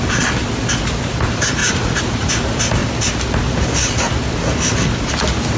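Felt-tip Sharpie marker writing letters on paper: a series of faint, short scratchy strokes, one for each pen stroke.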